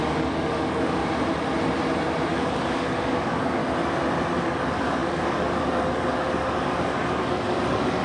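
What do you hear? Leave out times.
Alstom NS-93 metro train running through a tunnel, heard from the driver's cab.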